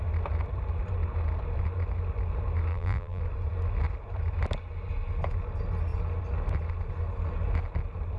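Wind rumbling on the microphone of a handlebar-mounted camera on a road bike riding at about 25 mph in a pack, a steady low buffeting, with scattered sharp clicks and ticks.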